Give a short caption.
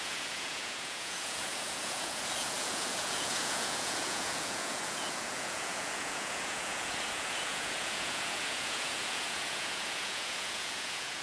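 Ocean surf breaking and washing up a sandy beach.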